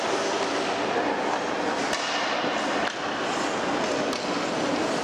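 Youth ice hockey game in play: a steady scraping haze of skates on the ice, with three sharp clacks of stick and puck.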